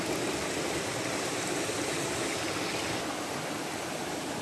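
Shallow rocky mountain stream rushing and splashing over stones in a steady wash of water noise, a little duller about three seconds in.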